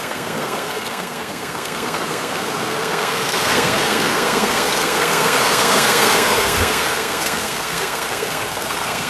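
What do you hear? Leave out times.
Ocean waves washing up onto a shore and draining back.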